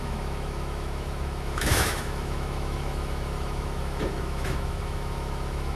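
A car engine idling with a steady low hum. About two seconds in, a short rushing noise stands out above it, with a few faint ticks later on.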